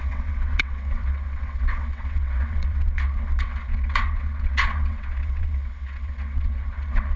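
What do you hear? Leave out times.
Off-road vehicle driving on a rough dirt track, a steady low rumble of engine, tyres and wind picked up by a camera mounted on its bonnet, with scattered sharp knocks and clicks.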